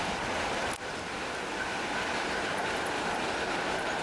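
ChME3 diesel shunting locomotive running as it approaches with a train of wagons, a steady rumble that grows gradually louder, with a faint steady engine tone. There is a single sharp click about a second in.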